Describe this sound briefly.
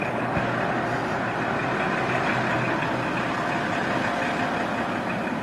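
Onboard running sound of a KiHa 40 diesel railcar with its original DMF15HSA engine: engine drone and wheel-on-rail noise.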